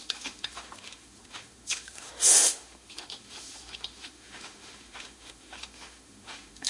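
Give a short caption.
Close-miked eating of ramen noodles and pan-fried dumplings: noodle slurps and chewing with wet mouth clicks and smacks throughout, and a few louder slurps spread across the stretch.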